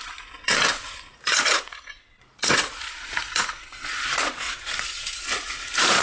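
Dry stalks and undergrowth being chopped and pulled clear, with sharp strokes about once a second and rustling, scraping noise, and a longer rustling scrape near the end.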